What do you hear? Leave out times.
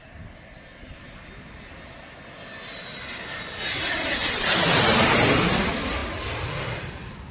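Fighter jet on landing approach passing low overhead.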